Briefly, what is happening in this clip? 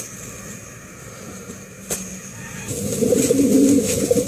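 Pomeranian Pouter pigeon cooing: runs of low, rolling coos, with stretches of a rushing noise between them.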